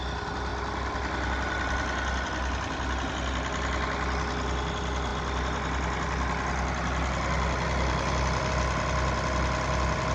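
1978 White 2-105 tractor's diesel engine idling steadily with a deep, even hum.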